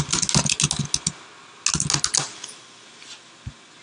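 Typing on a computer keyboard: a quick run of keystrokes for about a second and a half, a short second burst about two seconds in, then a single click near the end.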